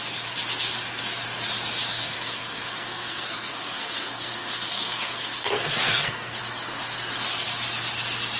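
Silica gel crystals being poured and sprinkled over flowers, a soft gritty hiss that swells and eases as the granules fall. There is one brief sharper tick about five and a half seconds in.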